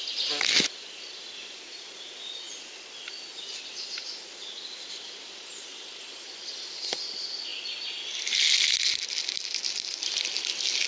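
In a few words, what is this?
forest ambience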